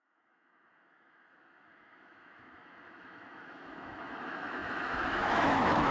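A vehicle passing close by: a rush of noise that builds steadily from silence, peaks about five and a half seconds in, then fades away.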